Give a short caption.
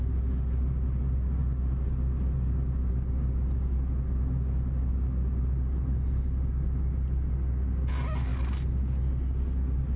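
Steady low rumble of a car's road and engine noise, heard from inside the cabin while driving.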